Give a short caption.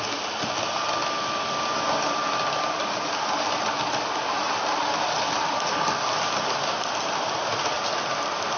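Model train running steadily along the track.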